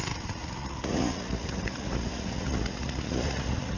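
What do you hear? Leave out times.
Single-cylinder enduro dirt bike engine running on a trail ride, heard on board, with the revs rising and falling.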